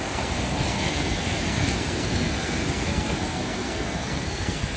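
Small waves washing up a sandy beach: a steady surf hiss with a rumbling, fluctuating low end.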